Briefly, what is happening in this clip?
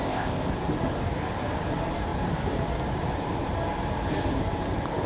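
Express passenger train pulling slowly out of a station, heard from aboard the coach: a steady rumble of wheels rolling on rail.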